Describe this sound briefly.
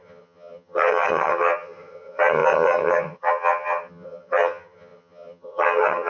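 Angry dog barking in repeated runs of quick barks.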